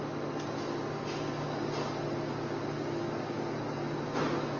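Steady low hum of an ice-cream vending machine's freezer unit, with a few faint ticks in the first two seconds and a short knock about four and a half seconds in.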